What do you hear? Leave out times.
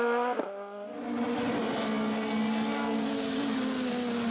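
VW Golf Mk3 hillclimb car with a 1984 cc 20-valve engine and sequential gearbox accelerating hard close by.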